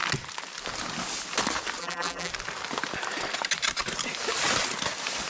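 Ice axe picks striking into a frozen waterfall's ice: about five sharp strikes at irregular intervals, a second or so apart.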